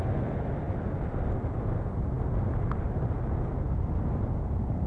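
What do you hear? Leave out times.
Road and wind noise from a moving car, a dense low rumble.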